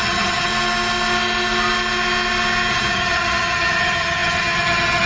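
Motor of an automatic lens edging machine running with a loud, steady whine over a low hum.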